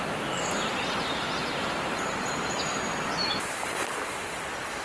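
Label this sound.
songbirds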